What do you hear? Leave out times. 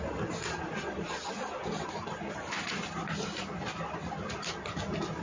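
A sheet of paper being folded and creased by hand: scattered crisp rustles and clicks.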